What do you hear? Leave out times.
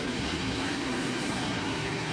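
CSX mixed manifest freight train rolling past at close range.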